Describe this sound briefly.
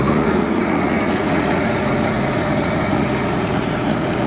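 Caterpillar 277C compact track loader's diesel engine running steadily under load, driving a 67-inch Erskine 1812 snowblower attachment that is throwing snow.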